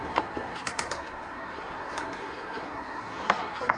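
A few faint clicks and rustles as rubber vacuum hoses and plastic sensor connectors are handled and pulled off a motorcycle's airbox, over a low steady background.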